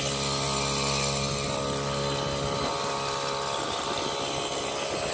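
Motorboat engine running steadily and loud, an even droning note with its overtones. About two and a half seconds in, its deepest tone drops away while the higher drone carries on.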